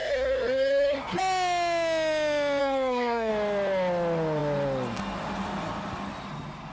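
A boxing ring announcer stretching out a boxer's name: a short held call, then one long call about four seconds long that slowly falls in pitch and fades away.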